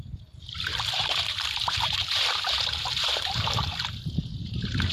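Water splashing and sloshing as a fine-mesh fishing net is dunked and worked about in shallow water, starting about a second in and running on as a busy patter of small splashes.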